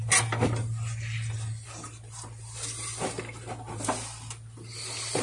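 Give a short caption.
Irregular clanking, knocking and rattling of hand tools and metal parts while a pickup's radiator and fan shroud are worked loose and pulled out.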